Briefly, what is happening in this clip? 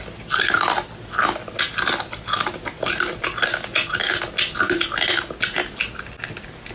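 Crunching and crackling of small whole crabs being bitten and chewed shell and all, in quick irregular cracks.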